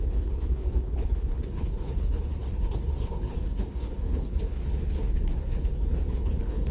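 Steady low rumble on the microphone, with faint scattered footsteps on a paved path.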